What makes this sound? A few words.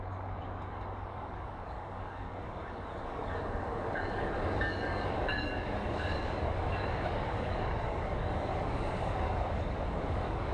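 train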